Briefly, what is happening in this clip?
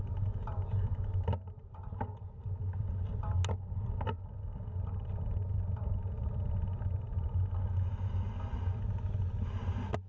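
Steady low rumble and rattle of wheels rolling over cobblestone paving, heard through a vehicle-mounted camera, with scattered sharp clicks and knocks.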